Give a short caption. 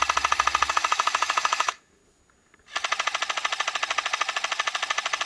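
Airsoft rifle firing on full auto in two long bursts of rapid, even shots.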